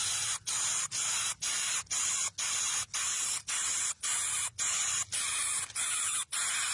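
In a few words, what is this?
bird chick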